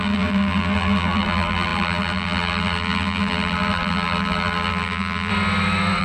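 DJI Phantom 1 quadcopter's propellers and motors buzzing steadily in flight, picked up close by the camera riding on the drone, the pitch shifting slightly near the end.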